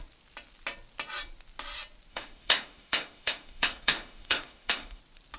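Butter sizzling on a hot flat-top griddle while a metal spatula scrapes and spreads it across the steel in quick repeated strokes, about three a second.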